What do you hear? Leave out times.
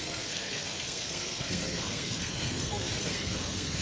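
Dancing fountain's water jets spraying, a steady loud hiss of falling water, with people's voices around it.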